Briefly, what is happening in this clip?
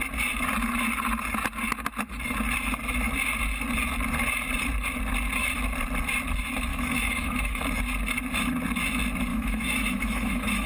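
Engine of the vehicle carrying the camera, running steadily along an off-road track.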